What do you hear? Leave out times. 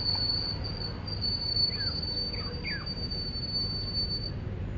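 Electric suburban train braking to a stop at a platform: a low rumble with steady high-pitched squealing for the first two-thirds.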